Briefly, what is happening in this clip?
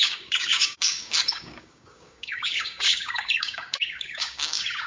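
Budgerigars warbling and chattering: a near-continuous run of fast chirps, clicks and squawks.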